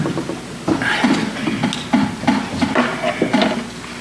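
A congregation finding the announced hymn: faint, scattered rustles and light ticks and knocks of hymnal pages turning and people shifting.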